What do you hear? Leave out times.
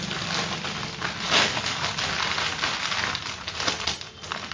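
Clear plastic packaging bags crinkling and rustling in irregular bursts as speaker parts are handled and unwrapped.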